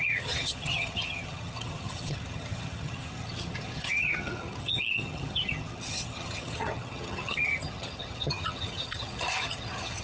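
Small birds chirping in short calls, one every second or so, with a few sharp clicks in between.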